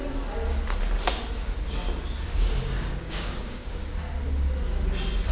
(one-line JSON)
{"title": "cologne, marienburg, dentist waiting room", "date": "2011-11-16 15:26:00", "description": "Inside a dentist's waiting room. The sound of people talking in a reverbing room atmosphere, beeping signal from a machine, telephone and doorbells, the receptionists talking to patients, a patient leaving.\nsoundmap nrw - social ambiences and topographic field recordings", "latitude": "50.89", "longitude": "6.97", "altitude": "56", "timezone": "Europe/Berlin"}